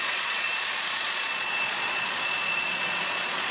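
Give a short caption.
Industrial rug-washing machine running with its rotary brushes turning.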